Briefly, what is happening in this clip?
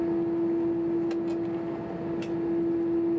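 Cabin noise of an Airbus A320 taxiing after landing.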